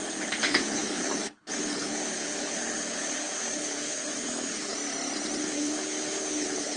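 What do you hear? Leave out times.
A cordless drill boring holes in a solid wood board with a Forstner bit.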